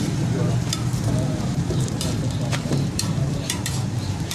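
Lachha parathas frying and sizzling on a large flat griddle, a steady hiss. A metal spatula clicks and scrapes against the griddle about eight times as the cook turns and presses the breads.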